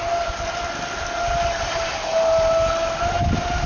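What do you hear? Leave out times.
Home-made carbon RC boat's motor running at a steady high-pitched whine that wavers slightly in pitch as the boat circles at speed and throws spray.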